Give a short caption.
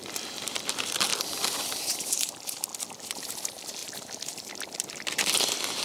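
Chicken curry simmering in a Dutch oven: a steady bubbling with many small pops.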